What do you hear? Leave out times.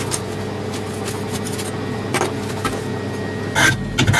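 Makita cordless drill spinning a sandpaper-wrapped dowel inside the bored hole of a zebrawood block, sanding the hole wider with 80-grit paper.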